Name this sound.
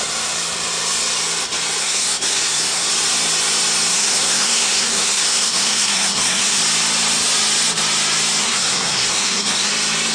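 tractor engine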